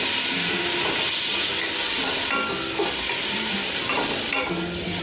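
Dried anchovies, dried shrimp, garlic and ginger sizzling in hot oil in a stainless steel pot with a steady hiss, stirred with a wooden spatula that knocks against the pot a few times in the second half.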